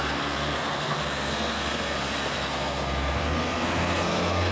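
Bus engine running nearby, a low steady drone that grows louder near the end.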